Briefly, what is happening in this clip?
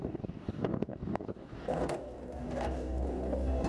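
Pontoon boat's outboard motor running steadily while its aluminum pontoon tubes push through thin ice, with ice scraping and crunching along the hull and water rushing past.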